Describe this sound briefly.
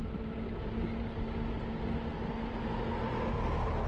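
Steady wind and tyre rumble from a bicycle ride recorded on a GoPro.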